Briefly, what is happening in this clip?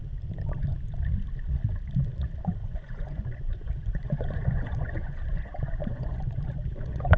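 Muffled water sloshing and gurgling heard by a camera held underwater while snorkeling, a steady low rumble with a few soft knocks.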